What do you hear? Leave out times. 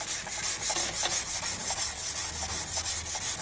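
Hand sanding of a car's fender with a sanding block and P320 abrasive paper: fast back-and-forth scratchy strokes taking off the remaining orange peel before painting.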